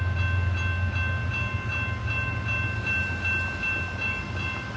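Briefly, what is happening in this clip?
Double-stack intermodal freight train passing at a grade crossing, its wheels clattering over the rail joints with a heavy low rumble.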